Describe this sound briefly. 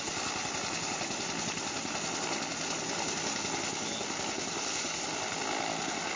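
A two-bladed rescue helicopter hovering, its rotor and engine making a loud, steady noise that holds one pitch.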